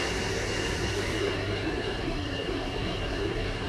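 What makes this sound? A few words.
welding robot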